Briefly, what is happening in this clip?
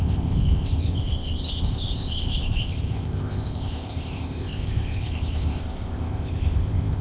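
Several wild songbirds chirping and singing in short, overlapping phrases throughout, over a steady low rumble.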